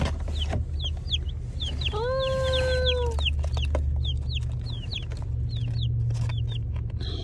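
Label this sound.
chick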